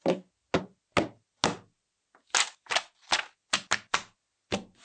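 About ten sharp knocks and taps in quick succession, with silence between: cardboard kit boxes and paper instruction booklets being handled and set down.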